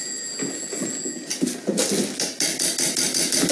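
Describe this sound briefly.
A small hammer rapping on the metal of an old manual typewriter.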